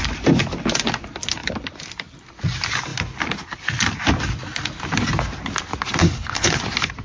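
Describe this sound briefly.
Plastic sheet being peeled off a car door's inner panel, crinkling and pulling away from the black sticky sealant, with irregular rustling and clicks of handling throughout and a few louder knocks against the metal door.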